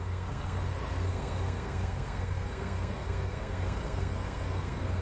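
Engine of a motorized outrigger boat running steadily under way: a low hum pulsing in an even beat over the constant rush of water along the hull and wind.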